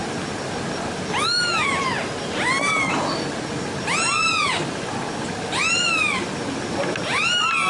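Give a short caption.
Nine-day-old Persian kittens mewing over and over.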